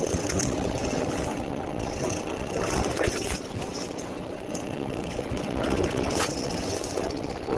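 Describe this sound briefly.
Boat engine idling steadily, with splashing and a few sharp knocks as a hooked shark thrashes against the side of the hull.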